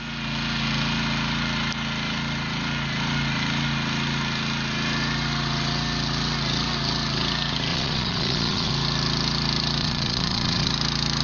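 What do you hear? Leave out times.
Petrol motor hoe with an 8.5 hp single-cylinder engine running steadily under load as its rotating tines churn garden soil.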